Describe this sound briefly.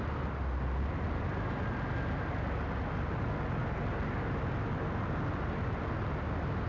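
A loud, steady rumbling noise, heavy in the low end, that starts abruptly, with faint thin tones showing now and then above it.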